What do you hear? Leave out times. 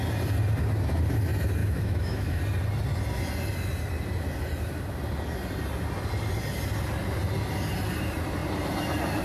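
Double-stack intermodal freight cars rolling past: a steady low rumble of steel wheels on rail that swells and eases a few times, with a faint, wavering high-pitched wheel squeal above it.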